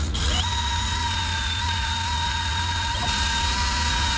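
Handheld band file (narrow belt sander) running. Its whine climbs about half a second in, then holds at one high pitch over a steady hiss.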